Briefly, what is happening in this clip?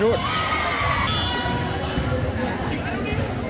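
A volleyball being served, hit and bumped in a gym, each contact a sharp smack echoing off the hall. Sneakers squeak on the hardwood floor now and then, over a steady murmur of spectators and players talking.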